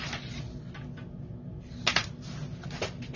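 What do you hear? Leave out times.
Cardstock being handled and cut on a paper trimmer: irregular sharp clicks and taps from the paper and the trimmer's rail and blade, with a few short scrapes, several much louder than the rest.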